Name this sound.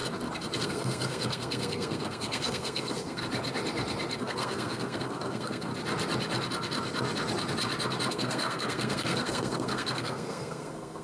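scratch card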